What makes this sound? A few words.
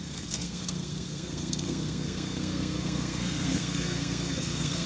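traffic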